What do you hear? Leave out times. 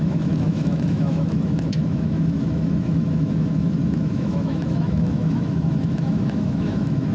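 Passenger train running at speed, heard from inside the carriage: a steady low rumble of wheels and running gear.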